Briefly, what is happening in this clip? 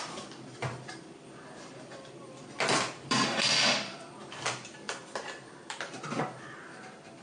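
Hands handling plastic and metal electrical switch boxes among plastic-wrapped packets.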